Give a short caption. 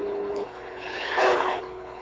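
Several LED lightsabers humming together in a steady low drone.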